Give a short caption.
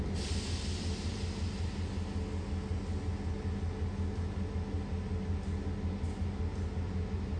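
Diesel train engine running steadily at idle, a deep even hum.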